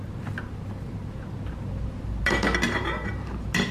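Metal spoon scraping and clinking against a glass bowl while stirring shredded chicken and cabbage. A quick run of scrapes and clinks comes about two and a half seconds in, and one sharp ringing clink comes near the end.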